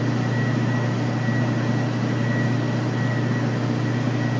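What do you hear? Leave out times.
Underwater treadmill running: a steady motor hum with a thin, constant high whine over it.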